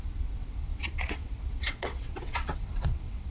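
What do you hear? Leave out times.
Picture cards being handled and flipped through one by one: irregular light clicks and snaps of card against card, over a low steady hum.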